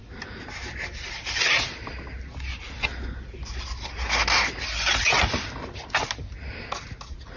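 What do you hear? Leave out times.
Watercolour paper pages of an A5 Moleskine sketchbook being turned and pressed flat by hand: stiff paper rustling and rubbing, with several sharper flicks as pages flip over.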